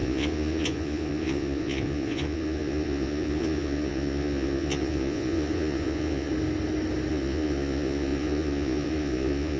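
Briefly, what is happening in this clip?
Diesel engine of heavy earthmoving machinery running steadily, a constant whine over a low rumble.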